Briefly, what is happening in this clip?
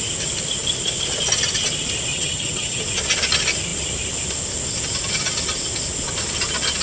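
Night insects calling.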